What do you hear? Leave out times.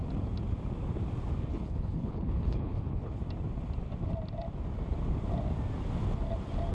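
Loud, steady wind buffeting on the microphone.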